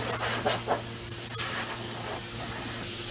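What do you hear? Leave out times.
Compressed-air blow gun hissing steadily as it blows decades of dust and dirt out of a vehicle's dashboard wiring, with a few brief surges as the nozzle is moved.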